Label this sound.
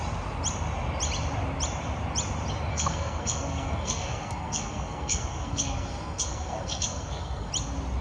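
bird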